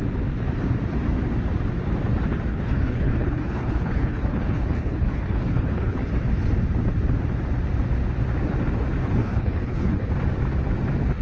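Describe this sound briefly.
Land Rover Discovery with a 200Tdi turbo-diesel driving slowly along a gravel road, heard from a camera mounted outside on the vehicle: wind buffeting the microphone over the steady drone of engine and tyres.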